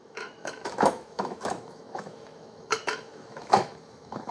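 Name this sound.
coffee maker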